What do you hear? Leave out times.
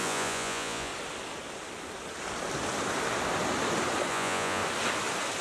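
Small sea waves breaking and washing up a sandy beach.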